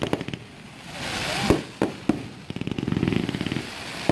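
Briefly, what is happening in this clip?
Fireworks display.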